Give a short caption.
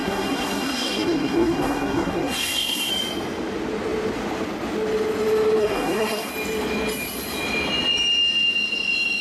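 Freight train cars rolling past, their steel wheels squealing against the rails in several high-pitched tones that come and go and shift in pitch, over a continuous rolling rumble.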